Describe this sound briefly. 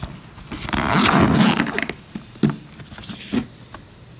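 The zipper of a nylon pet carrier backpack being worked open, with the fabric rustling, in several rasping pulls.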